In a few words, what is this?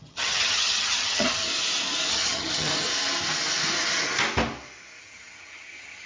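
firework fuse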